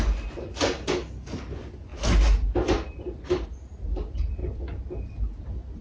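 A door being opened and shut, with a loud thud about two seconds in among lighter knocks and clatters.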